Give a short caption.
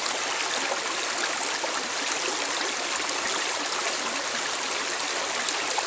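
Shallow rocky jungle stream running over stones, a steady close rushing and babbling of water.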